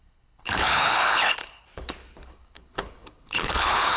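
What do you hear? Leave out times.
Cordless impact wrench loosening the bolts of a power steering rack's pinion valve housing.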